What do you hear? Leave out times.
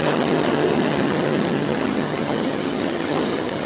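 Sea surf breaking and washing around offshore rocks: a steady rushing wash of waves.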